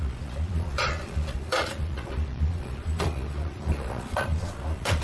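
A metal utensil scraping and knocking against a metal baking tray as roasted vegetables are pushed off it, giving about five sharp clinks a second or so apart. A steady low hum runs underneath.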